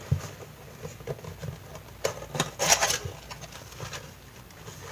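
Hands opening a cardboard trading-card box: faint scattered rustles and clicks of the cardboard, with a louder cluster of rustling about two to three seconds in.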